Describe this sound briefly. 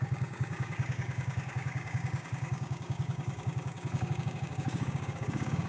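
Moto Guzzi Falcone 500's single-cylinder four-stroke engine idling with an even, steady beat.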